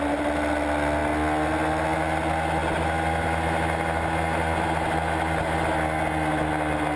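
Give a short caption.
Kawasaki Ninja 650 parallel-twin engine under way on a track lap, its pitch climbing and falling with the throttle and gears over a steady rush of wind.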